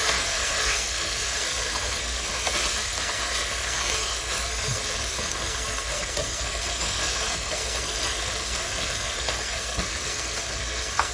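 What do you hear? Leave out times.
Butter and cream cheese sizzling steadily in a pan on the stove as they melt into the base of an Alfredo sauce.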